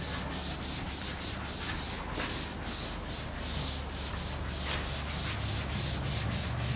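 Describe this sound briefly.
Yellow chalkboard duster being rubbed back and forth over a chalkboard to wipe off chalk writing.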